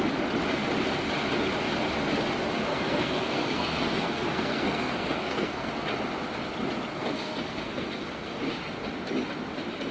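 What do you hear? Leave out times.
A consist of EMD GP16 diesel road-switcher locomotives rolling past, their engines running and wheels clattering over the track.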